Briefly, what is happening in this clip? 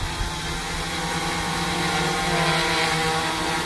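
DIY quadcopter's brushless motors and propellers whirring steadily as it hovers low, holding a steady pitch.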